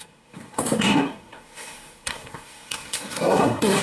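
A man's short wordless vocal sounds, like grunts or growls, about a second in and again near the end, with a couple of sharp clicks in between.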